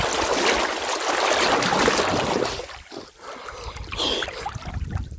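River water splashing and rushing as a person ducks under and comes back up, for about the first three seconds. Then lighter splashes and drips, fading away near the end.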